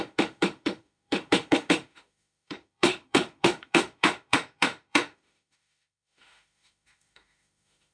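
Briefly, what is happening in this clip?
Hammer driving felt nails through roofing felt into a wooden birdhouse roof.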